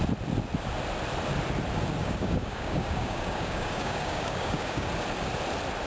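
Small sea waves breaking and washing up the shore, with gusty wind buffeting the microphone.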